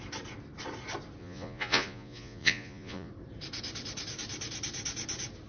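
Felt-tip marker on paper: short scratchy strokes as a word is written, with a sharp click about two and a half seconds in, then fast back-and-forth scribbling in the last two seconds as a small patch is coloured in.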